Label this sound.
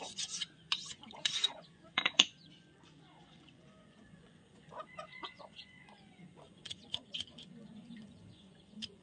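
chicken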